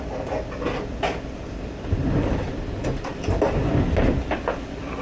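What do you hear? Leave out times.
Kitchen handling noises at a stove: scattered clicks and clinks of metal tongs and a frying pan.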